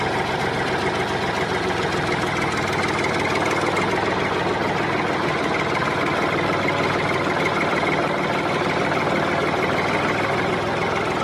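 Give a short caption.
Tractor engine running steadily and evenly, a continuous chugging drone.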